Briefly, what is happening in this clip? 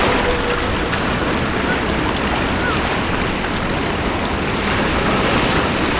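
Steady rushing noise of wind and water, with wind buffeting the microphone over the sound of water moving at the shore or hull.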